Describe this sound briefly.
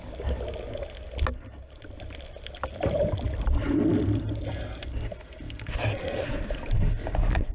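Muffled water movement heard by a camera under the sea surface.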